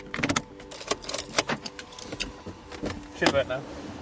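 Sharp clicks and knocks of things being handled inside a car cabin, in clusters about half a second, a second and a half and three and a half seconds in, with a brief voice near the end.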